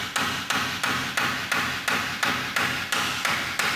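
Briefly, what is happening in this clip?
Hammer driving a nail up into the timber head stop of a door jamb.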